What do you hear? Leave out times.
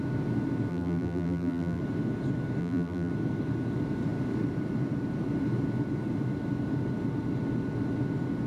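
Cabin noise of a Boeing 757-200 jetliner descending on approach, heard from a window seat behind the wing: a steady, even rush of the jet engines and airflow, with a faint steady whine over it.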